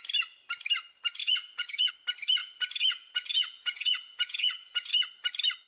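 An eagle calling a rapid series of about eleven sharp, high-pitched notes, roughly two a second, which ends abruptly near the end.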